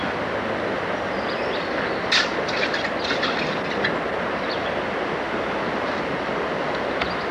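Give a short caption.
Rushing creek water, a steady rush.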